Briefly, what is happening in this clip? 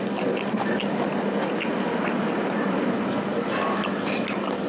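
Close-miked chewing of homemade vegetable pizza: soft, irregular mouth clicks and crackles.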